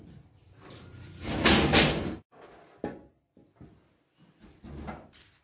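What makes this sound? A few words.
metal castings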